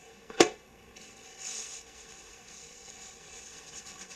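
A sharp knock about half a second in, then a wet paper towel rubbing quickly back and forth over a chalked surface, a steady scrubbing hiss, wiping off chalk registration marks.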